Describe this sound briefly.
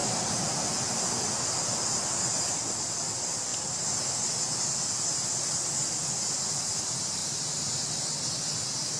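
Steady high-pitched drone of an insect chorus.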